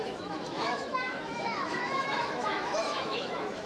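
Many children talking and calling out over one another, a steady babble of young voices.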